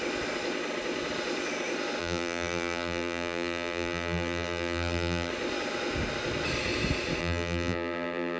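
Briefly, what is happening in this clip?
Radio-controlled semi truck and electric-hydraulic excavator models running: a steady mechanical hum and whine with many fine tones.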